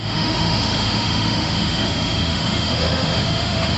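Night insects, crickets, trilling steadily in a continuous high chorus over a steady low rumble.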